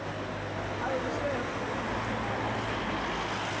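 Busy city street traffic: cars on the road with a steady low engine hum under the general noise of the street.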